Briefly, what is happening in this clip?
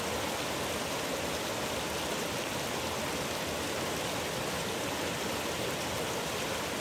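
Mountain stream rushing over boulders and small waterfalls: a steady, even rush of water.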